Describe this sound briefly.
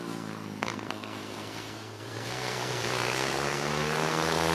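Outlaw kart racing engines running and revving on a dirt track, the pitch rising and falling again and again as karts pass.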